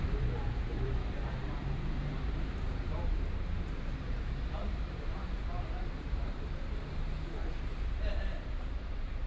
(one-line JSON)
{"title": "Löhrrondell, Löhrcenter, Koblenz, Deutschland - Löhrrondell 7", "date": "2017-05-19 15:00:00", "description": "Binaural recording of the square. Seventh of several recordings to describe the square acoustically. People on the phone, in front of a shop window next to a shopping mall. Rainy day, car sounds.", "latitude": "50.36", "longitude": "7.59", "altitude": "76", "timezone": "Europe/Berlin"}